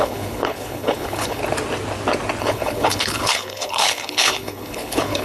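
Close-up biting and chewing of a sambal-coated shrimp with rice, heard as irregular crunchy clicks and mouth smacks.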